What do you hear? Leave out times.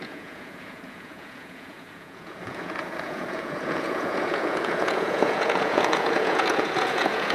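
Model railway goods train of vans and mineral wagons rolling past close by, its wheels rattling and clicking on the rails.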